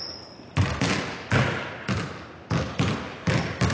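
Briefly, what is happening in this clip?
Basketball dribbled and shot on a hardwood gym floor.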